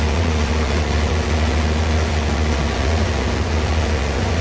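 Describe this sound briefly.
Large vertical band sawmill running with a loud, steady low hum as the band saw rips a big log lengthwise into a slab.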